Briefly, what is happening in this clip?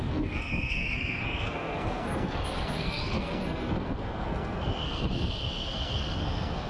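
Go-kart driven hard through corners, heard from the driver's seat: steady running and wind noise on the microphone, with tyres squealing several times through the turns.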